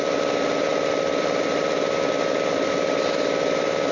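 A steady mechanical hum with a thin high whine over it, unchanging throughout.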